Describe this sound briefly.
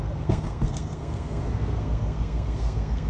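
Steady low mechanical rumble of rooftop HVAC equipment running.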